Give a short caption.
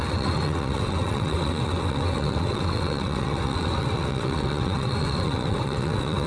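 Grasshoppers stridulating: a faint, rapid, high-pitched ticking over a steady low rumble.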